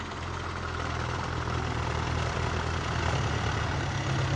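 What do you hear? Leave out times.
Belarus tractor's diesel engine running under load as its front blade pushes dirt up a slope.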